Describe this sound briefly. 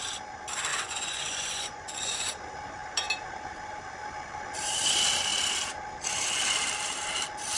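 A hand-held turning tool cutting into wood spinning on a lathe, a rasping shaving hiss in repeated passes that come and go over the faint steady hum of the lathe motor.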